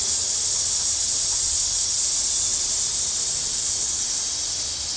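Steady high-pitched background hiss with no other event.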